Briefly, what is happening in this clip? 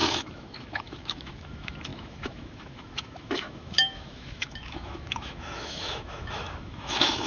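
People slurping noodles and hot broth from bowls, in several loud, noisy slurps.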